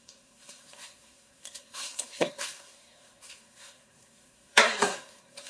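Wrench clicking and clinking on the transmission's plastic output speed sensor and the metal case as the sensor is loosened: scattered light clicks, a sharper clink about two seconds in, and a louder clatter about four and a half seconds in.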